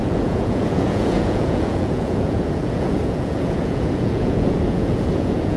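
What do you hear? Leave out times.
Steady low rushing noise that slowly swells and eases, with a couple of faint ticks.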